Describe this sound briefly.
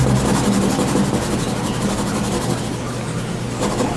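Pencil scratching and rubbing on paper while shading a drawing, over a steady low hum.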